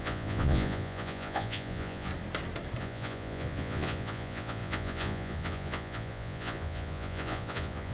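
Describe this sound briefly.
Rain pattering, with many irregular drops ticking on the camera housing, and gusts of wind rumbling on the microphone.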